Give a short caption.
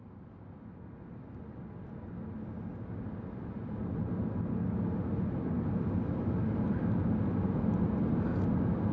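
Road noise inside a moving car's cabin.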